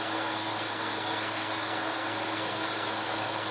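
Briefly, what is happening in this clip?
Steady whir of a running film projector's motor and fan, with a constant low hum and no change in level.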